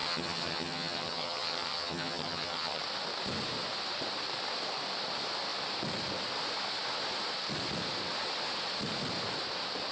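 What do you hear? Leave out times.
Dense, unbroken crackle of a fireworks barrage, with firecrackers exploding too fast to count, loud and steady like heavy rain.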